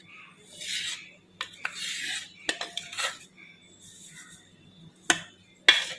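A metal spoon scraping and clinking against a mixer-grinder jar as freshly ground sambar powder is tipped out onto a plate, with soft hissing slides of powder between sharp clinks that bunch together near the end.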